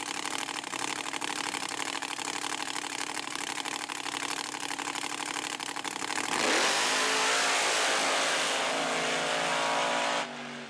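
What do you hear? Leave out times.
Mega truck engines idling loud and steady at the starting line, one of them supercharged.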